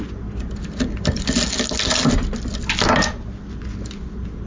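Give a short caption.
Pliers clinking on a steel electric-motor stator as copper windings are pried and pulled out of its slots: many sharp metal clicks and knocks.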